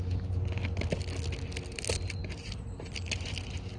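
Paper packaging being torn and crinkled by hand while tea is prepared, with a few sharp clicks over a steady low hum.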